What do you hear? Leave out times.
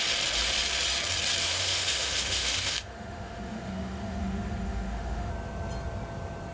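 Arc welding.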